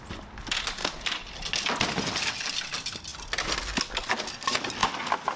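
Wooden frame with lattice panels cracking and splintering as it is pushed over and broken apart, a dense run of sharp snaps and clatters of wood.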